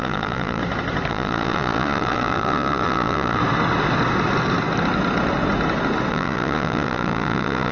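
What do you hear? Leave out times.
Vintage two-stroke scooter engine running on the move, with wind and road noise.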